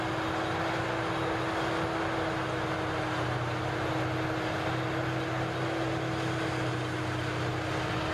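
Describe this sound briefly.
Claas Jaguar forage harvester chopping maize and blowing it through its spout into a trailer, with the John Deere 7R tractor pulling the trailer running alongside.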